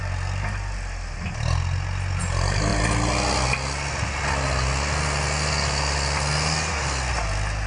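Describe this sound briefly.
Farm tractor's diesel engine working under load as its front dozer blade pushes soil, the engine note shifting up and down as the load changes.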